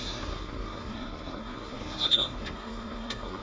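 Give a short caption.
Engine and road noise inside the cab of a moving vehicle, a steady hum throughout.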